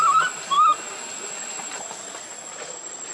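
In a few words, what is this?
monkey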